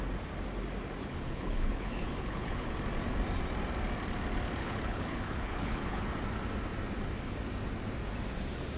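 Steady city traffic noise: a continuous low rumble of road vehicles going by.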